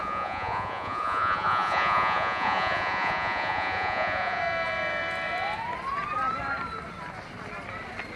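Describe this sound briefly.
A siren wailing in slow rising and falling sweeps.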